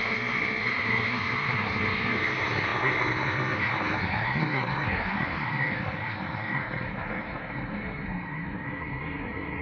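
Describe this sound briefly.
Lockheed C-5 Galaxy's four turbofan engines as the jet passes overhead.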